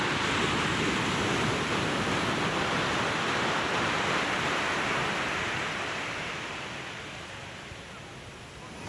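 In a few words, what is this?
waves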